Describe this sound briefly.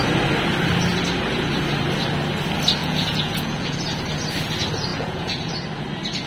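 Steady background hum and hiss.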